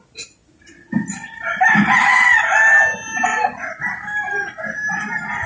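A rooster crowing: one long call starting about one and a half seconds in, followed by fainter calls.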